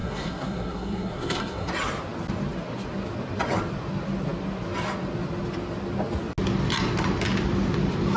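Soft clicks and rustles of boiled meat pieces being handled and dropped into plastic takeaway containers, over a steady low hum, with the plastic lid handled near the end. A child's singing voice starts just at the end.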